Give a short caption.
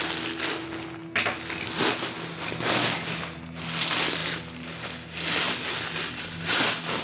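Clear plastic packaging film crinkling and rustling in repeated noisy bursts as it is cut and pulled off a new rucksack.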